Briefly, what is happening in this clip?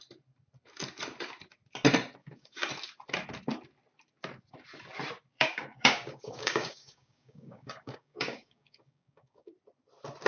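Irregular crinkling, scraping and knocking as a sealed box of hockey trading cards is unwrapped and opened by hand, with the packaging handled in short bursts.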